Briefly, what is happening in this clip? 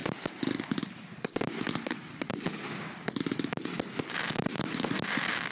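Fireworks finale.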